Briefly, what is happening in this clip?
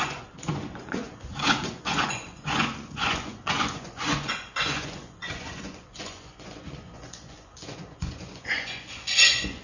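Irregular clicking and rattling of plastic and metal parts as the chain-tensioning knob and sprocket cover of a Parkside PAHE 20-Li A1 cordless pole pruner are fitted and tightened by hand.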